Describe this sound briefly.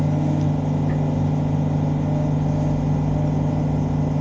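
Electric city bus standing at a stop, humming steadily in several tones from its electrical systems.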